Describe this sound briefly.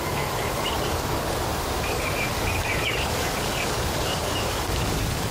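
Small birds calling in short chirps now and then, over a steady low background rumble.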